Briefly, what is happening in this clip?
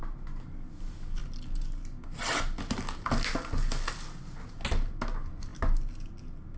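Hands tearing open the packaging of an Upper Deck Premier hockey card box and crinkling its wrapping, in irregular rustles and crackles with a few sharper tears.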